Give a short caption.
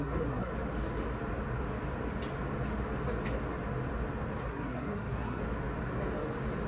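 Steady rumble and hiss inside the carriage of a Taiwan Railway EMU500-series electric commuter train, with a few faint light ticks.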